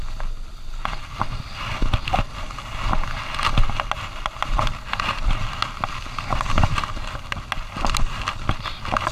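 Skis running down a packed snow trail, with irregular clicks and knocks over a steady hiss, and a low wind rumble on the microphone.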